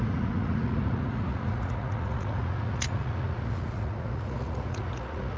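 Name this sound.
motor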